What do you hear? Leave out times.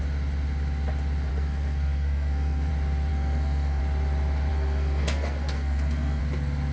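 Hitachi ZX48U-6 mini excavator's diesel engine running steadily while the boom and grab are worked, with a couple of sharp knocks.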